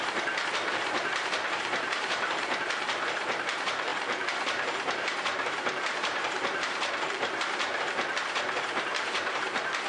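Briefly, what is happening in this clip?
Power loom running at full speed: a loud, dense, steady mechanical clatter of rapid beats as it weaves.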